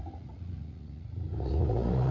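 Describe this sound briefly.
Seat Leon 1.8 TSI's turbocharged four-cylinder engine accelerating hard past, loud through an exhaust with the rear silencer and intermediate box deleted; the engine note climbs.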